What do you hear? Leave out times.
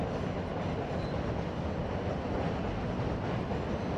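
Elevated subway train passing on its tracks: a steady, loud rumble.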